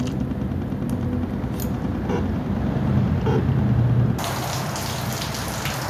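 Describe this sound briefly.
A quiet stretch with a few faint clicks.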